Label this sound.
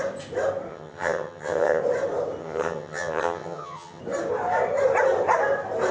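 dog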